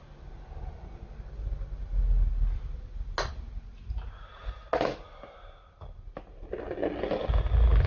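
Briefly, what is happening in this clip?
Golf balls being putted along a carpet putting mat laid on a tatami floor.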